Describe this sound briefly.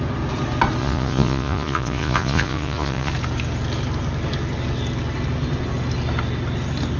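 Scattered knocks and clinks of a pot and spoon against a metal roasting pan as thick sausage-and-vegetable gravy filling is scooped in and stirred, over a steady low hum.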